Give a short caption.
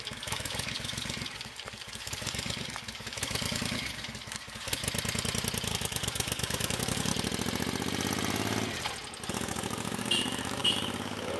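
Moto Guzzi transverse V-twin motorcycle revving and pulling away, its engine pitch rising as it accelerates.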